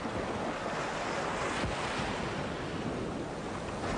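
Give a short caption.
Surf washing up on a sandy beach, a steady rush of breaking waves.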